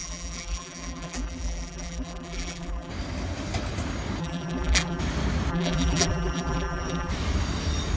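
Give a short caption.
SBB passenger train, locomotive and coaches, running past along the platform: a low rumble of wheels on rail.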